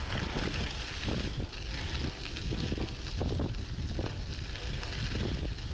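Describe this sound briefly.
Wind buffeting the microphone of a camera on a moving bicycle: a steady rumble that stays loud throughout.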